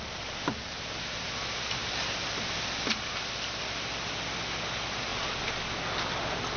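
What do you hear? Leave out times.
Wet concrete pouring down a ready-mix truck's chute onto the slab: a steady rushing hiss like running water.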